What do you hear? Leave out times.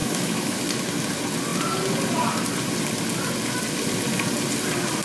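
Julienned ginger frying in oil in a nonstick pan as it starts to caramelize. A soft, steady sizzle grows slowly louder.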